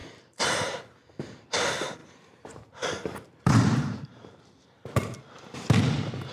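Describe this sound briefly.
Basketball being dribbled on a hard court floor.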